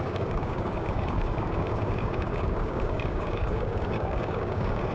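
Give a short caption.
7¼-inch gauge miniature steam locomotive running along the track under steam: a steady, loud rush of exhaust, escaping steam and wheels on the rails, recorded from on board.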